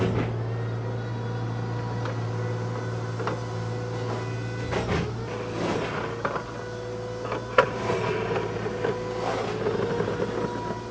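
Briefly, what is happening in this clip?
Excavator running: a steady engine hum with a whine that dips and rises in pitch several times as it works, and scattered clanks.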